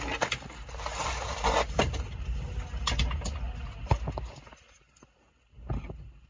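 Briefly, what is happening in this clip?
A person crawling over attic joists and insulation while working a catch pole: irregular rustling and scraping with low handling rumble.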